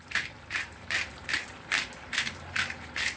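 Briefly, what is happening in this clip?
Hand-twisted pepper mill grinding pepper.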